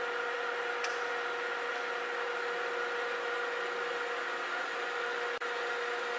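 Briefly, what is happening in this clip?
Knuth Turnado geared-head engine lathe running: a low hum.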